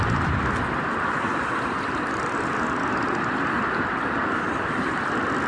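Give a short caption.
Steady outdoor noise of wind and shallow sea water around a wading angler.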